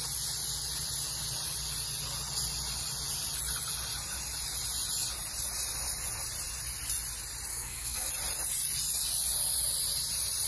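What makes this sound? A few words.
aerosol spray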